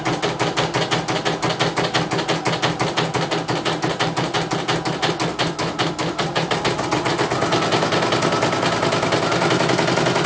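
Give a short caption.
CNY computerized embroidery machine stitching: the needle runs in a rapid, even rattle of strokes while the embroidery arm moves the hoop.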